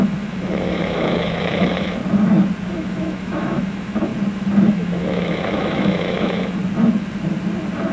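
A sleeping man snoring through his open mouth: two long snoring breaths about four seconds apart, over a steady low hum.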